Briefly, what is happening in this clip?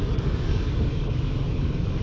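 Honda ADV 150 scooter's single-cylinder engine running under way, with heavy wind and road noise on the rider's microphone, steady throughout.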